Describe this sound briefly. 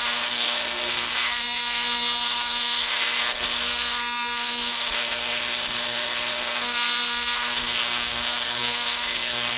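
Small rotary-spark-gap Tesla coil running continuously: a loud, steady, pitched buzz with a hissing crackle of sparks. Streamers fly from its two spaced spun-aluminium toroids, and a power arc bridges the gap between them.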